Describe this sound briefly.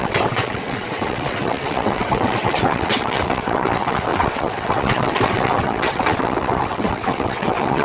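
Indian passenger train running at speed, heard from the side of a coach: steady rumble and rush, with irregular clacks of the wheels over the track.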